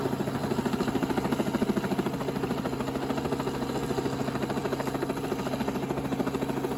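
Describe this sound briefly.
Small two-bladed helicopter hovering low.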